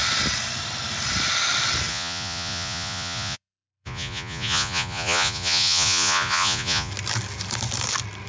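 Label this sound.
rotary tool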